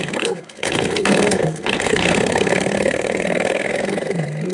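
Coiled-spring door stopper flicked by a dog, giving off a buzzing 'doing' twang. It is struck about one and two seconds in, and each time rings on with a steady buzz that slowly dies away.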